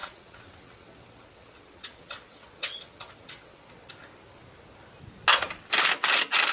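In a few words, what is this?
cordless driver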